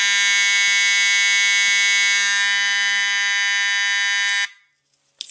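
EST 757-7A-HS Integrity fire alarm horn/strobe, which uses the older 792-series sounder, sounding a loud, steady continuous horn tone with no temporal coding. A faint tick comes about once a second. The horn cuts off suddenly about four and a half seconds in for a simulated panel silence, and a couple of clicks follow near the end.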